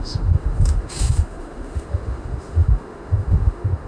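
Butter-toasted bread roll crackling as it is broken apart and bitten, a few crisp crackles in the first second or so, then chewing with soft, repeated low thumps.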